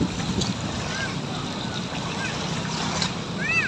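Small waves of the bay washing against the shore, with a low background of distant voices and a few short, arching high-pitched calls, the loudest near the end.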